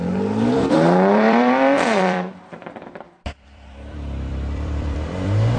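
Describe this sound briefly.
Mercedes-AMG A35's turbocharged four-cylinder engine accelerating hard: revs climb steeply, drop sharply with a crack at an upshift, and a brief run of exhaust pops follows as the throttle lifts.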